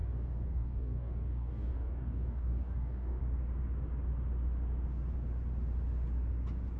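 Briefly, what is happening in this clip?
Wind buffeting the microphone: a steady low rumble.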